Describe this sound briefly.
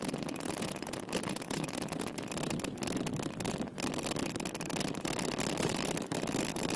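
Rumble, rattle and wind noise on a camera riding on a moving bicycle over stone paving, dense with small knocks and clicks.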